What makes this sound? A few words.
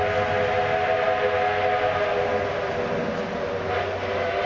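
steam whistle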